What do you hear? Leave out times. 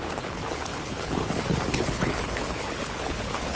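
Heavy rain falling steadily.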